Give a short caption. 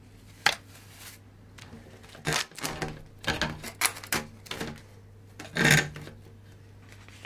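Scattered clicks, taps and knocks of hard plastic parts and a small hex key being handled as a 3D-printed PLA dust shoe is tightened onto a CNC spindle and its brush section and hose are fitted.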